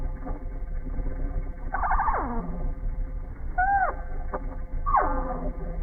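Hummingbird calls slowed down with slow-motion video, so they come out as low, drawn-out calls that sweep steeply downward in pitch. There are about four of them, one every second or so, with a few short faint strokes between, over a low rumble.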